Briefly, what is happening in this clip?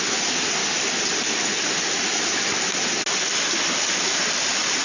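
Steady rushing water noise.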